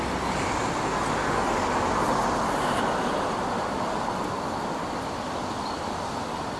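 Steady city street noise, a wash of traffic that swells a little about two seconds in and then eases off.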